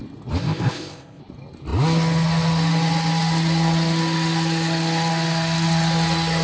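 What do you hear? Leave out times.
Petrol long-reach hedge trimmer's small two-stroke engine revved up in repeated bursts while cutting a beech hedge.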